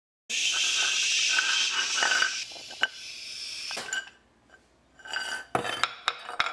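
Kitchenware being handled: a small metal pot moved about on an electric stove burner and at the sink, first a couple of seconds of loud rushing, scraping noise, then scattered clinks and knocks of metal and dishes near the end.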